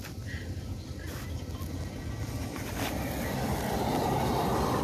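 A small hatchback car driving past, its tyre and engine noise swelling to a peak about four to five seconds in, over a steady low rumble.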